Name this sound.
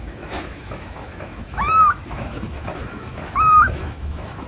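kitten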